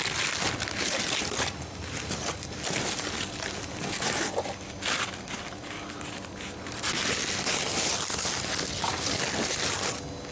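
Aerosol spray-paint can hissing in long bursts onto the side of a freight car, with short crunches of footsteps on gravel track ballast in between.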